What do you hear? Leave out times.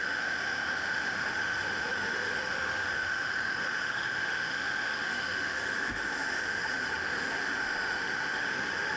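Racing go-kart running at speed, a steady high-pitched squeal over a fainter engine note that rises and falls slightly.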